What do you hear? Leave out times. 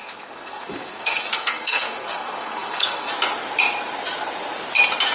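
Ceramic and brass grasshopper escapement ticking.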